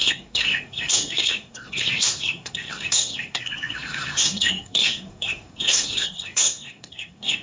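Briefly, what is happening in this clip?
Budgerigar warbling and chattering: a continuous stream of rapid chirps and clicks.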